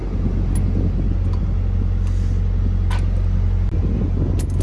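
Steady low hum of another vehicle's engine idling, with a few light metallic clicks and taps from an adjustable wrench tightening a truck's battery hold-down frame, the last ones near the end.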